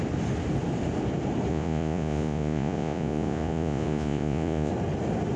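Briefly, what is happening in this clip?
An R46 subway car running at speed, heard from inside the car: a steady rumble of wheels on rail, with faint clicks from the track.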